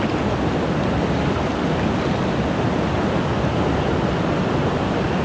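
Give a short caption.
River water rushing steadily over a shallow gravel riffle, a constant even hiss.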